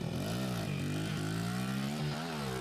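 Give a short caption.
Small dirt bike engine revving, its pitch climbing and dropping again and again as it accelerates and eases off.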